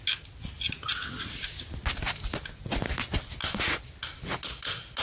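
Irregular light clicks and scrapes of hand work with a small slotted screw and screwdriver, as the screw is fed by feel into a cramped spot on an Amal Mk 2 carburetor.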